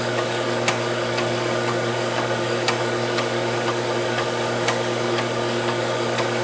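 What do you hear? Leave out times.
Heathkit H-47 8-inch floppy drive formatting a disk: the head seeks across the tracks in faint, scattered ticks over a steady mechanical hum.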